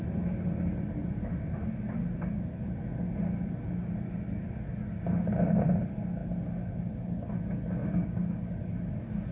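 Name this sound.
city ambience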